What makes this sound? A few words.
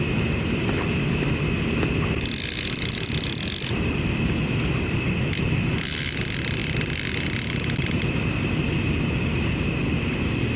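bait clicker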